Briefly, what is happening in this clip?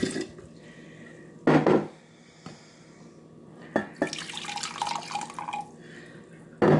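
Sugar-water hummingbird nectar poured from a glass measuring cup into a glass mason jar in two short pours.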